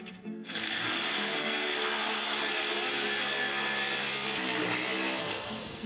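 Handheld power tool running hard on the car's sheet-steel body, starting suddenly under half a second in and winding down near the end.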